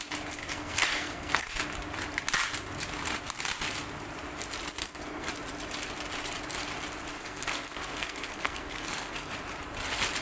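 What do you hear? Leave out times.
Plastic mailer bag and taped brown paper wrapping crinkling and rustling as a small parcel is unwrapped by hand.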